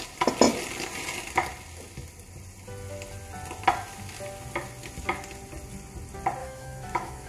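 Butter sizzling as it melts in a nonstick frying pan, stirred with a spoon that knocks and scrapes against the pan about once a second.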